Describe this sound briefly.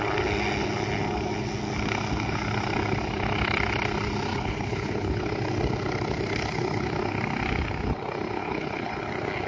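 Hughes 369HS light helicopter with an Allison 250 turboshaft engine running steadily, its main rotor beating as it hovers low and air-taxis.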